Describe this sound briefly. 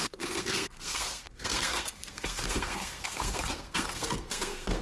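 Cardboard shipping box being opened and handled by hand: a run of short rustling and scraping cardboard noises with dull thumps on a wooden tabletop.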